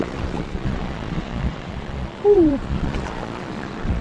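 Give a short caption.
Wind rumbling on the microphone over water sloshing and dripping as a small trout is handled and released at the water's edge.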